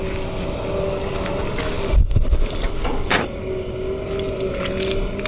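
Sumitomo tracked excavator's diesel engine working under load, with a steady whine throughout. A dull low thump comes about two seconds in.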